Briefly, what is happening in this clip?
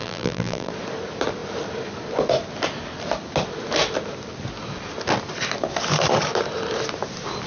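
Cardboard-and-plastic earphone packaging being handled.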